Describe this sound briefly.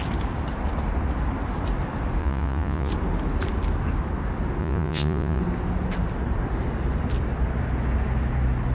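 City street ambience: steady traffic noise with a low rumble from the avenue, and scattered sharp clicks and crackles throughout.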